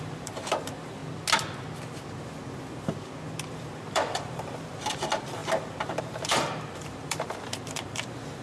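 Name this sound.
power tool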